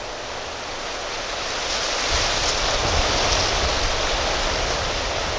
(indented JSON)
{
  "title": "Culliford Tree Barrows, Dorset, UK - wind in the trees",
  "date": "2015-10-01 15:00:00",
  "description": "Part of the Sounds of the Neolithic SDRLP project funded by The Heritage Lottery Fund and WDDC.",
  "latitude": "50.67",
  "longitude": "-2.43",
  "altitude": "138",
  "timezone": "Europe/London"
}